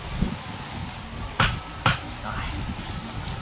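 Two sharp chops of a knife blade into a green stalk, about half a second apart, over a steady high insect trill.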